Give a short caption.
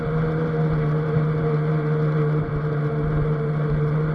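Radio-controlled boat's motor running under way, recorded on board.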